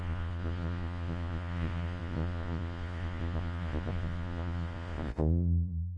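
Wind buffets the microphone over the running engine of a Suzuki Gixxer SF 150 single-cylinder motorcycle at road speed. About five seconds in, the sound cuts off sharply and one deep, steady booming tone takes over, then slowly fades.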